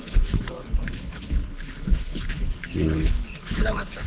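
Irregular low thumps and rumble, with a short low voice-like sound about three seconds in.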